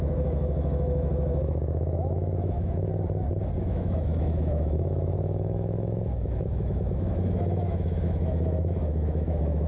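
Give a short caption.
Racing ride-on lawn mower's engine running hard, heard up close from on board the mower, loud and steady, with its pitch shifting a few times as the revs change.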